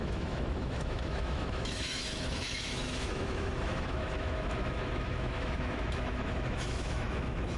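Two trailing Union Pacific GE diesel locomotives at the rear of a freight train rolling past close by. The engines run under a steady rumble of wheels on the rails, with some wheel squeal and clatter.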